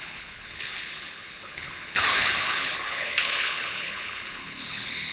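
Echoing ambience of a futsal game on an indoor court: player movement and play noise in a large hall. About two seconds in, a sudden rise of hiss lasts a couple of seconds, with one sharp knock partway through.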